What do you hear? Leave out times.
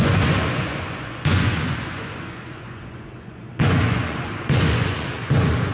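Basketball bouncing on a hardwood gym floor.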